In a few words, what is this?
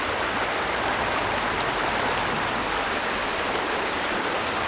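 stream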